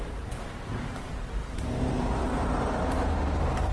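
Low hum of distant road traffic, getting louder about two seconds in.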